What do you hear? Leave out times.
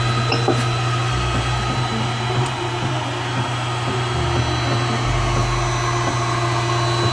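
Creality Ender 3D printer running: its fans hum steadily, and the stepper motors whine in rising and falling tones as the print head moves and lays down the first layer.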